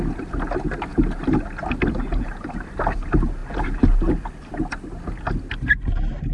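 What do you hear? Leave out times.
Fast, muddy creek water rushing and lapping against a plastic kayak's hull as it drifts downstream, over a steady low rumble.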